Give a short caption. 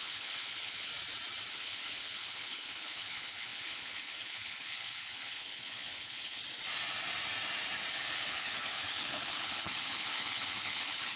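CO2 laser cutting machine cutting 18 mm plywood: a loud, steady hiss of air and machine noise at the cutting head.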